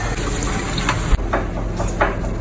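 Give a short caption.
Water running from a tap and splashing, over a steady mechanical hum.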